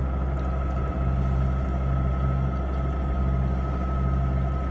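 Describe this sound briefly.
Sailboat's engine running steadily under way: a constant low drone with a faint, steady high whine above it.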